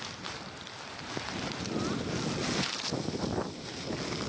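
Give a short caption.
Wind buffeting the microphone, coming in gusts, with water sloshing as someone wades through shallow sea water.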